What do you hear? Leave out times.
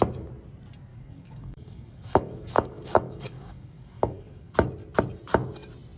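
Food being prepared by hand: about twenty irregular sharp clicks and knocks, some in quick pairs, over a low steady hum.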